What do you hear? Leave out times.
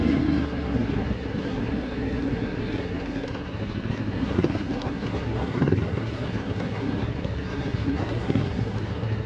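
Yamaha Ténéré 700's parallel-twin engine, breathing through a Yoshimura RS-12 slip-on exhaust, pulling under changing throttle on a gravel trail.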